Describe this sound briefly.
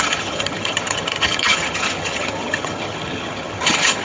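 Green maize husk and leaves crackling and tearing as an ear of maize is gripped and peeled on the stalk. The crackles come as separate sharp snaps.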